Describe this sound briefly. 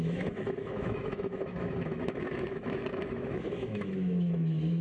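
Micro banger demolition-derby car's engine revving, heard from inside its stripped cabin, the pitch rising and falling as the car is driven.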